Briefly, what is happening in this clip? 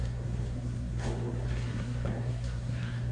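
Steady low hum from the hall's microphone and PA system, with a few soft knocks of the microphone being handled and passed at the podium.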